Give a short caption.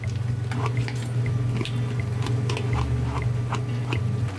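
Wet kitchen handling sounds: water and wet food being worked, with many small clicks and knocks.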